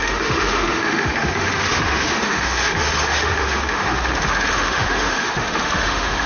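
Ford 3600 tractor's three-cylinder diesel engine running steadily at close range as the tractor moves slowly forward.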